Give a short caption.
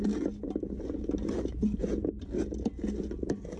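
Metal spoon stirring chopped meat in an aluminium cooking pot, with a steady run of irregular scrapes and clinks against the pot.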